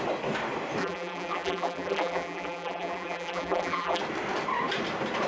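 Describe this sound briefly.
Steel gangway plates between two coupled KiHa 28 and KiHa 52 diesel railcars clanking and rattling as the train runs, with frequent irregular sharp knocks over a steady roar of wheels on rails.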